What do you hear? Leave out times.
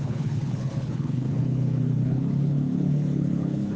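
A motor vehicle engine running close by.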